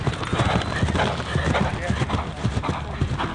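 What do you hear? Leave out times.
Horses galloping on turf, hooves pounding in quick runs.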